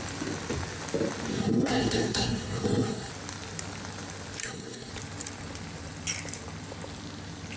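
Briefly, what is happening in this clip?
A metal spatula scrapes and clanks against a steel wok during stir-frying, over a light sizzle of beef frying.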